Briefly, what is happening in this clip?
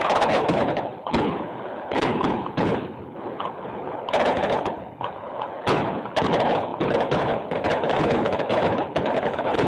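Fireworks going off in a dense barrage, loud.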